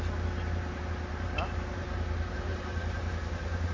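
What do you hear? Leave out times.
Quad bike (ATV) engine revving up and down as it works through deep mud.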